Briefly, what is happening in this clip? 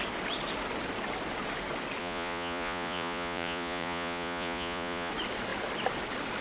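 A steady rushing hiss like running water, with short series of high bird chirps a few times.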